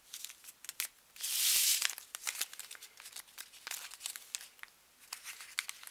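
Sheet of paper being folded and creased by hand into an origami paper cube: a run of quick crinkles and crackles, with a longer, louder rustle about one and a half seconds in.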